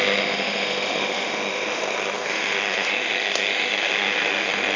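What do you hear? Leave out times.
Philips Philettina transistor radio's speaker hissing with shortwave static, tuned off-station.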